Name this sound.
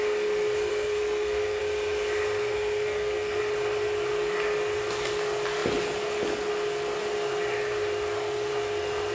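hum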